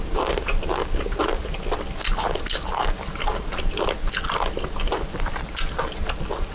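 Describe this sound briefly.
Close-miked eating sounds: chewing shellfish eaten from the shell, with many short wet clicks and smacks throughout.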